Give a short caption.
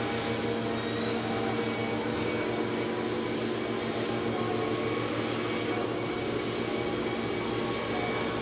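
Electric potter's wheel running at a steady speed, its motor giving a constant even hum.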